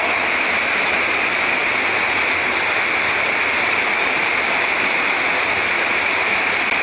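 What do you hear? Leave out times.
Underground stream cascading through a cave passage: a steady, loud rush of falling water.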